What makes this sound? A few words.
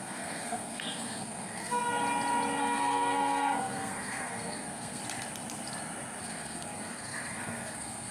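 train horn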